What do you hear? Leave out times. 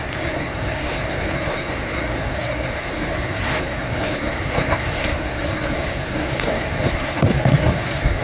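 Short high chirps repeating in twos and threes, like a cricket, over a low background.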